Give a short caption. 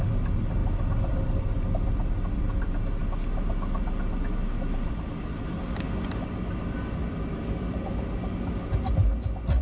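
Car driving along a road: a steady low rumble of engine and tyres.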